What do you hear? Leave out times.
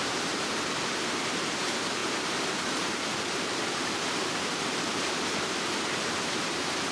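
Waterfall rushing steadily: a constant, even wash of falling water.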